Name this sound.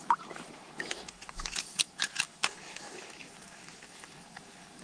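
fishing reel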